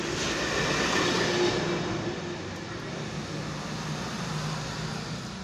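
Engine rumble of a passing motor vehicle, swelling about a second or two in and then slowly fading.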